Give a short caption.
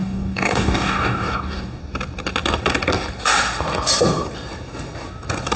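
Scissors cutting a green paper pattern: a run of irregular snips and scrapes of the blades through the paper.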